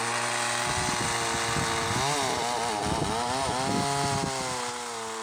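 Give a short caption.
Gasoline chainsaw cutting through a thick mango trunk, its engine pitch dropping under load and rising again, over and over.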